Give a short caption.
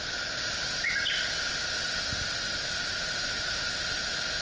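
Steady outdoor background hiss.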